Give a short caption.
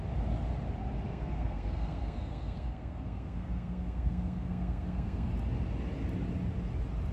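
Wind buffeting a phone's microphone.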